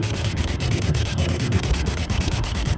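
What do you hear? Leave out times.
Steady static hiss from a Ghost Tube spirit-box app sweeping.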